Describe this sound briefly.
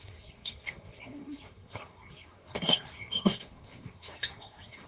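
Scattered sharp metallic clinks and clatters of steel hand tools and gearbox parts being handled, with a few louder knocks of metal against metal.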